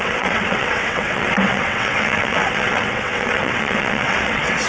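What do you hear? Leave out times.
Steady hiss and faint hum from a drain inspection camera's recording inside a sewer line, with a few sharp knocks.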